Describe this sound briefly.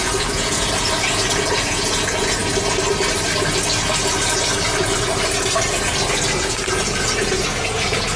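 Water trickling and dripping through a hydroponic growing system, over a steady low hum.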